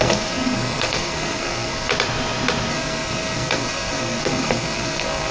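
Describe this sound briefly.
Computer keyboard typing.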